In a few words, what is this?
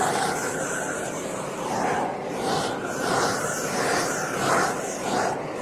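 gas torch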